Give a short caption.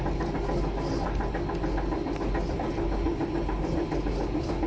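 Passenger train running along the track, heard from inside the carriage: a steady rumble and rattle of the wheels on the rails.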